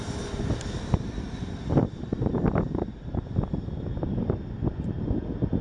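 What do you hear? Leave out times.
Jet engines of a twin rear-engined regional jet rumbling as it passes overhead on final approach and heads away toward the runway.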